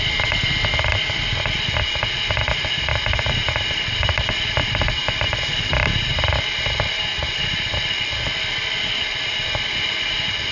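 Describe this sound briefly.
MiG-29UB's twin RD-33 jet engines at taxi power, heard inside the cockpit: a steady whine over a low rumble.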